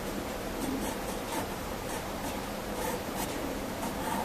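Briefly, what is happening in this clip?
Wooden pencil sketching on paper: faint, short strokes at irregular intervals.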